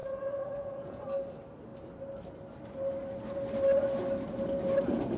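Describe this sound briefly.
Tatra K2G articulated tram rounding a curve at a junction, its wheels squealing on the rails in one steady held tone.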